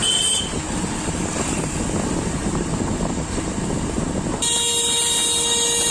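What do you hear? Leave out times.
Motorcycles riding along a road: steady engine drone and wind rush.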